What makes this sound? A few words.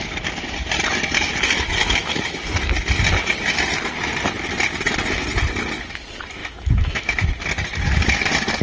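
scooter wheels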